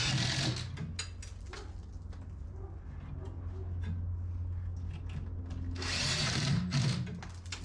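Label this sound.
drill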